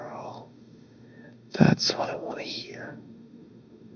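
A man whispering close to the microphone, with a sudden loud burst about two seconds in.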